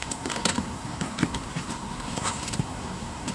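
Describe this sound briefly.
Scattered light scrapes and taps of a climber's shoes and hands on a sandstone boulder.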